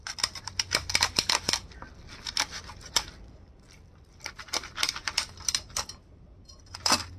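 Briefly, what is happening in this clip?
Chinese cleaver cutting along the backbone of a wolf herring, crunching through the fine rib and pin bones. It comes as several bursts of rapid crisp clicks and scrapes.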